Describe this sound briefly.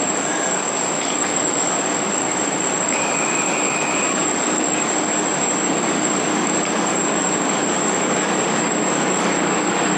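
Insects droning steadily in the trees, with a thin high whine held throughout.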